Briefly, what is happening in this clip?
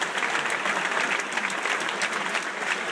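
A large theatre audience applauding, dense and steady clapping throughout.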